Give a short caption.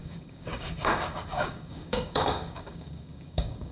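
A knife cutting through an orange on a plastic cutting board: faint, scattered knocks and clicks as the blade meets the board and the knife is set down.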